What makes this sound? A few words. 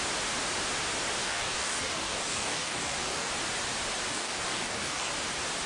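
noise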